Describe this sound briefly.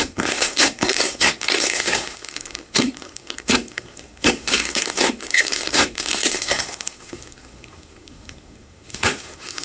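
Hands pressing, stretching and folding thick purple slime with small beads mixed in, giving bursts of crackling from air pockets, with sharp pops and clicks in between.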